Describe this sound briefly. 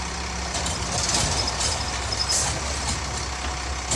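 Diesel garbage truck running, with repeated sharp clanks and bangs through the work.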